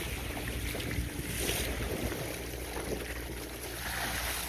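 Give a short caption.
Bow wave of a sailing trimaran rushing and splashing under the bow, with wind buffeting the microphone as a low rumble that swells and eases.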